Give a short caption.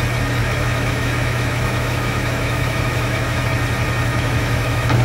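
Metal lathe running with a steady low hum, its spindle turning a chrome hydraulic cylinder rod during one more single-point threading pass, cut dry.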